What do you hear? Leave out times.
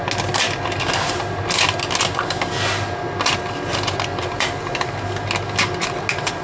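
Silver label being peeled off a Samsung Galaxy Note 4 battery: irregular crackles and clicks of the stiff foil-like film bending and its adhesive letting go, with a few short rustles.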